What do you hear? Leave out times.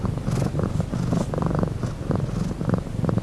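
Tabby mother cat purring softly and close up.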